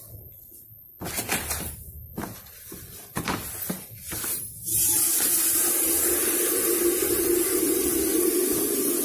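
Paper rustling and crackling as sheets of coloured paper are handled and pressed onto a cardboard shelf unit. About halfway through a steady hiss starts and runs on, louder than the rustling.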